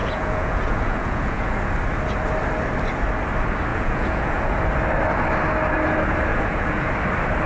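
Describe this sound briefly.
Boeing 787-8's GE GEnx-1B64 turbofans at takeoff power.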